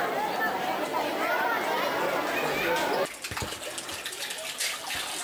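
Many children's voices chattering together. About three seconds in, this cuts off suddenly to a quieter stretch of a water tap running.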